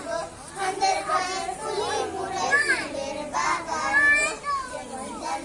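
A group of young children talking and calling out over one another, with a couple of high-pitched calls about two and a half and four seconds in.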